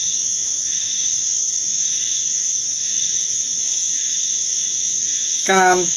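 Crickets chirring in a steady, high-pitched, unbroken drone.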